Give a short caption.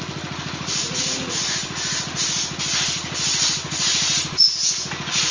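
Rubbing and scrubbing on a Honda CBR's rear brake caliper as it is cleaned.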